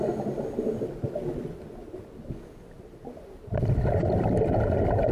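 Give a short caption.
Scuba regulator exhaust bubbles as a diver breathes out underwater: three stretches of bubbling.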